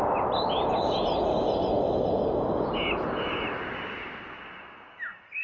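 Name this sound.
bird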